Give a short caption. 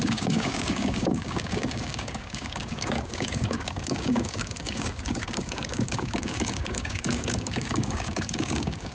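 Shallow water sloshing and pouring as a man wades and moves a tub through a net fish trap, over a dense, irregular patter of small clicks.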